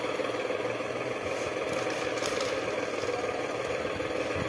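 A small engine or motor running steadily with a fine, even rattle, the running sound of a toy tractor.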